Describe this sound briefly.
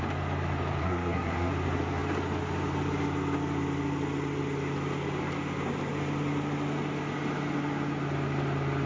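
Komatsu GD655 motor grader's diesel engine running steadily while it grades soil.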